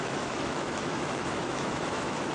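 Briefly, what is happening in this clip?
Steady rain falling, a continuous even hiss.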